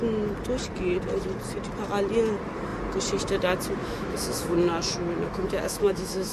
Badstrasse / Koloniestrasse Berlin Wedding
recommendation for a walk along the panke
Berlin, Germany, 26 April 2011